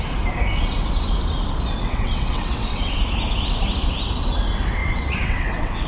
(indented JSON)
{
  "title": "Wik, Kiel, Deutschland - Forest near city",
  "date": "2017-03-28 19:00:00",
  "description": "Evening in the forest on the outskirts of Kiel: many birds, a helicopter, one barking dog, some very distant cars, some low frequency rumbling from ships on the nearby Kiel Canal and the omnipresent buzzing of the city and the traffic.\nZoom F4 recorder, two DPA 4060 as stereo couple",
  "latitude": "54.37",
  "longitude": "10.10",
  "altitude": "34",
  "timezone": "Europe/Berlin"
}